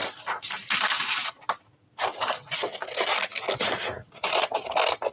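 Scissors snipping through a paper template sheet, trimming off the excess in a run of quick cuts with a short break about one and a half seconds in.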